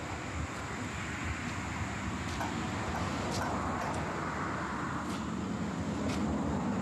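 Manual pallet jack loaded with about 1,500 lb of welding rod rolling across a concrete floor: a steady rumble from its wheels, with scattered clicks and rattles as it is pulled and pushed.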